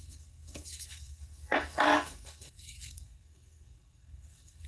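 Two sharp metal clinks in quick succession about two seconds in, from steel tools or parts being handled at a lathe during gear-cutting setup, followed by faint handling noise.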